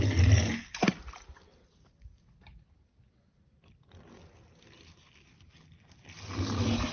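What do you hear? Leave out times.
Water splashing in two bursts as small toy cars are dipped and moved through it, with a few sharp clicks of the toys among the splashes.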